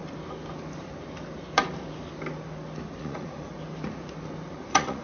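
Flush cutters snipping the excess leads of a newly soldered electrolytic capacitor on a circuit board: two sharp clicks about three seconds apart, with a few fainter ticks. A faint steady low hum runs underneath.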